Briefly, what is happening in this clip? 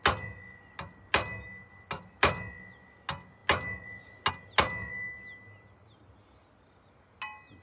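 A steel pry bar tapping the blade edge of an aluminium boat propeller held against a steel tow ball, bending the blade tip to add cup.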